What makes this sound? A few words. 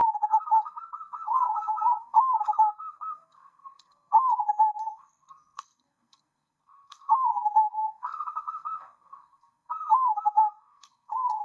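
zebra dove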